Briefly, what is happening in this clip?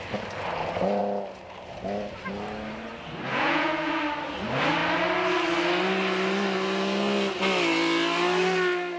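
Rally cars at full throttle on a gravel special stage, one after another. The engines rev hard and climb through the gears.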